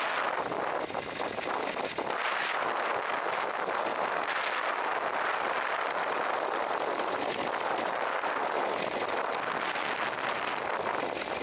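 International B-275 tractor's engine running steadily under load as it pulls a mounted plough through the soil, mixed with wind rushing on the microphone.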